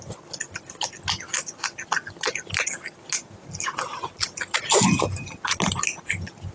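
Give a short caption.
Close-miked chewing and mouth smacking as chicken masala curry and laccha paratha are eaten by hand, with many short clicks.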